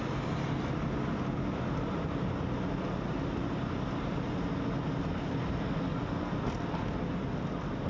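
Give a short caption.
A car driving in traffic, heard from inside the cabin: a steady engine and road drone.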